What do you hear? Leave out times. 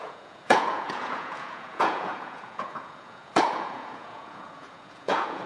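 Tennis rally on an indoor court.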